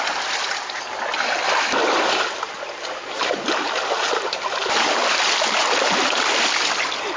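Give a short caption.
Water splashing as a person thrashes about and ducks under in a shallow river, in loud spells with quieter moments between.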